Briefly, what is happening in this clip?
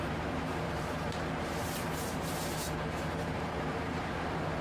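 Electric fans running with a steady hum and whoosh, over which a paper inner sleeve rustles in several short bursts as a vinyl record is slid out of it.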